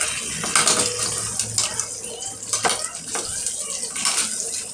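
A metal utensil clinking and knocking against a glass baking dish several times, over a steady hiss.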